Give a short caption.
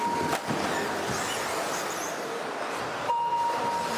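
Electric radio-controlled model cars racing on a carpet track.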